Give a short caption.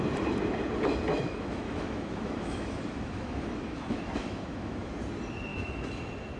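A 103 series electric train running close by: its motors hum, rising in pitch, under a loud rumble of wheels clacking over rail joints.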